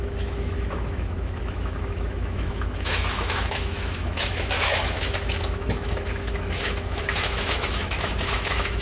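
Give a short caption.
Tomato sauce simmering and reducing in a large stainless steel pan.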